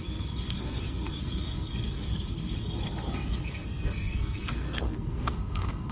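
Spinning fishing reel being wound in over a steady low rumble, then a run of small clicks and knocks from about four and a half seconds in as the line and sinker are handled.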